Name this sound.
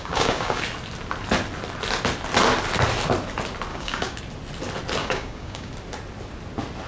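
plastic packaging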